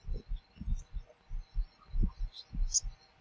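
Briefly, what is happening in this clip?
Fingers handling and adjusting an automatic chronograph wristwatch: a run of soft, irregular low bumps with four sharp clicks spread through it, as the crown and pushers are worked to set the chronograph hands to zero.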